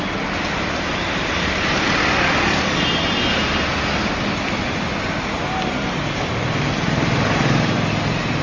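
Outdoor road traffic noise: a steady rumble of vehicle engines that swells to its loudest about three-quarters of the way through, then eases.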